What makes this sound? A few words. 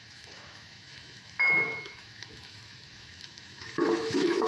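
frying onions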